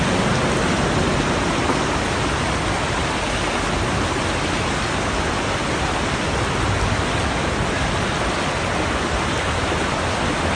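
Strong flash-flood torrent rushing steadily past, a continuous even rush of water.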